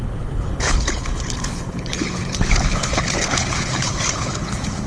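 A small stingray splashing and thrashing in shallow water at the shoreline as it is reeled in. The splashing starts about a second in and runs on as choppy, crackling water noise.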